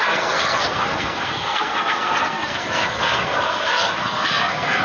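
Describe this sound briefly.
Model jet's small turbine engine (iJet Black Mamba 140) running in flight, a steady jet rush that slowly fades as the jet draws away.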